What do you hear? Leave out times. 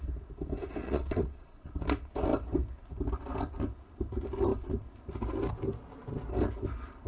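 Scissors cutting through printed fabric along the edge of a cardboard pattern: irregular snips, mixed with the rustle and scrape of the fabric and cardboard being shifted on the table.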